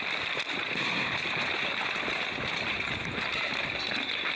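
Firecrackers and other pyrotechnics popping and cracking again and again over a dense, steady din.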